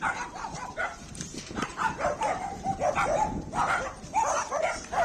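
Small dogs barking and yapping over and over, a quick, dense run of high yips.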